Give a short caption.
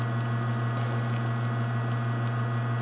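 Rocket espresso machine's pump humming steadily while pulling a shot of espresso.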